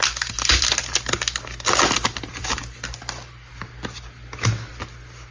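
A Pokémon card booster pack's foil wrapper being torn open and crinkled by hand: dense crackling for about three seconds, then a few scattered rustles as the cards are handled, fading toward the end.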